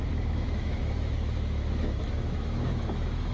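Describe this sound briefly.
Adventure motorcycle engine running while riding a dirt track, the engine note rising and falling with the throttle.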